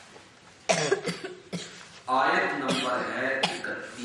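Several coughs in quick succession about a second in, followed by a man's voice, drawn out and sustained for over a second.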